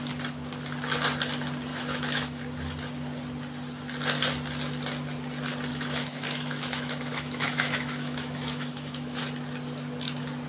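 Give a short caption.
Crumpled newspaper tissue and a plastic zip-lock bag rustling in irregular bursts as the paper is packed into the bag, over a steady low hum.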